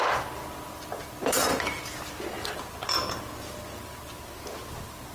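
Three sharp metallic clanks, about a second and a half apart, as steel hand tools and loosened parts knock against the front pulleys of a Rolls-Royce Meteor V12 engine being dismantled. The second clank is the loudest, and the third rings briefly with a high tone.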